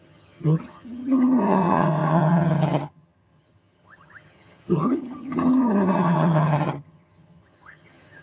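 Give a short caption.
Male lion roaring.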